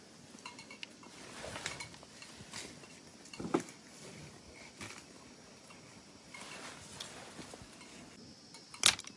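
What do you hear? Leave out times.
Bamboo strips and sticks clicking and tapping against each other as a bamboo bird trap is bent and set by hand on dry ground. A few sharp clicks stand out.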